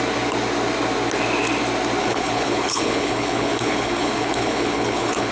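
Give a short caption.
Small metal tools clicking and scraping against a padlock while prying at its stubborn retaining clip.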